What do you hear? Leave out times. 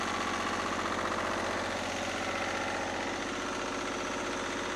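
Lister ST3 three-cylinder air-cooled diesel engine running steadily at constant speed, driving its generator.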